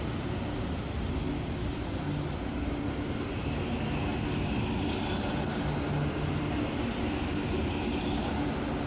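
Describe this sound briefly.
KTX high-speed train moving through the station.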